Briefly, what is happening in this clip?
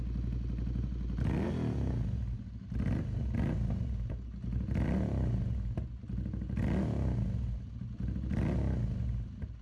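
Ducati Scrambler's L-twin engine running through a Two Brothers slip-on exhaust.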